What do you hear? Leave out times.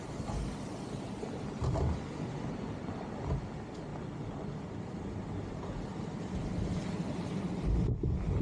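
Steady hiss of rain and water on a flooded street, with a few knocks.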